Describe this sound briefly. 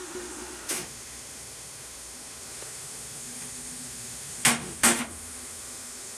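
Long Island Rail Road M3 railcar toilet flushing.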